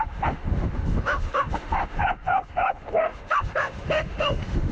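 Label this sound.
dog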